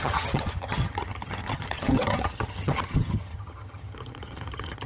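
Cardboard DVD collection box being opened and handled by hand: scraping and rustling of the cardboard, with a dull thump a little after three seconds in, then quieter.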